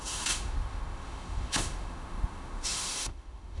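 Two short hisses of air at a trailer tire's valve stem as a tire pressure gauge is pressed on and pulled off, with a sharp click in the first hiss and another about a second later.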